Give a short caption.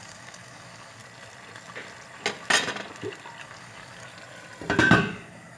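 Water poured into a hot pan of meatballs in tomato paste, sizzling steadily.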